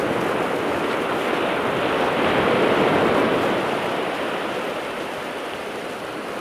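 North Sea surf washing on the beach: a steady rush of waves that swells about two and a half seconds in and then eases off.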